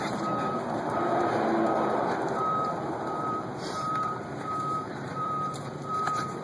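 A vehicle's reversing alarm beeping, one short steady tone about twice a second, stopping near the end.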